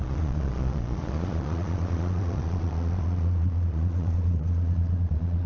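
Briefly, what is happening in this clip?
Steady low rumble of road traffic.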